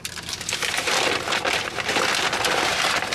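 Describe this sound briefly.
Crinkling and rustling with many small irregular crackles, as of something crumpled or handled.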